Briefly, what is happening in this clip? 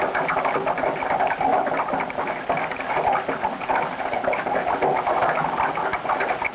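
Abstract film soundtrack: a continuous, dense, rapid clattering of ticks and clicks with a faint steady hum beneath, unchanging throughout.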